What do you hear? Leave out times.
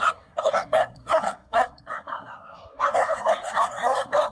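A pack of small rural dogs barking together at close range, many rapid, overlapping barks.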